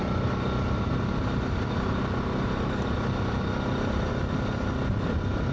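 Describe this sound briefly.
ATV engine running steadily at cruising speed while riding along a gravel road.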